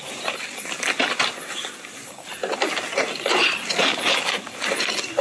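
A fallen 1989 Honda Transalp motorcycle being hauled upright off a gravel dirt road: irregular clicks, knocks and scrapes of its metal and plastic parts, with boots scuffing. The handling noise grows busier from about halfway, and the loudest scrape comes near the end as the bike comes up.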